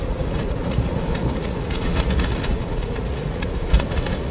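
Strong storm wind buffeting the microphone: a loud, steady rumbling rush, with scattered quick ticks from about half a second in.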